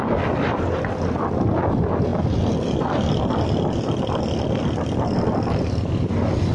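Motorcycle engine running steadily at road speed, heard from on the bike, with wind rushing over the microphone and road noise.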